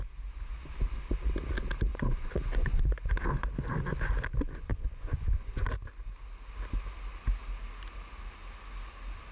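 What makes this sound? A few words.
river rapids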